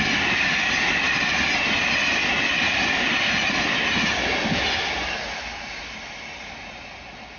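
Intercités train of Corail passenger coaches passing at speed: steady wheel-on-rail and rushing air noise, with one sharp clack about four and a half seconds in. It then fades away as the last coach goes by.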